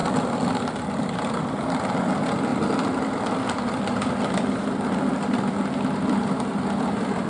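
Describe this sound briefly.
Model railway train running along the track.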